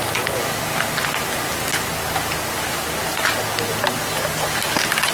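A scatter of light, irregular clicks and ticks, coming more often and sharpest near the end, over a faint steady low hum.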